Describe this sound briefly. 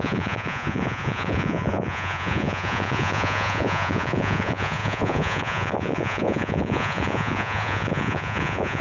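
A train of sleds being towed over packed snow: runners scraping and knocking irregularly, with a steady engine hum from the towing vehicle underneath.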